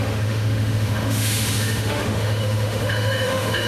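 Freight train led by BNSF diesel locomotives approaching and passing at speed: a steady low engine drone under rushing wheel and rail noise. A few thin high squeals come in over the second half.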